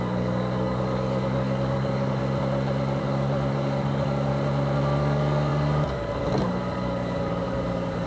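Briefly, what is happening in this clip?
Yamaha MT-09's three-cylinder engine running steadily while the bike is ridden, its pitch drifting up and down only a little.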